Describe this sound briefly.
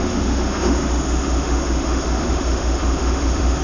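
A 2018 Dacia Duster driving slowly off-road.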